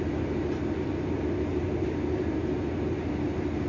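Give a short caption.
Hitachi-built State Railway of Thailand diesel-electric locomotive running steadily with a deep, constant engine hum.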